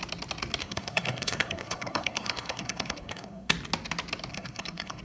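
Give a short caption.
Fast typing on a white Logitech computer keyboard: dense key clatter in long flurries with a few brief pauses.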